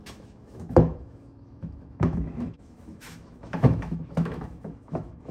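Plastic inner fender liner knocking and scraping against the wheel arch as it is fitted into the wheel well, a series of irregular hollow knocks and clatters, the sharpest about a second in.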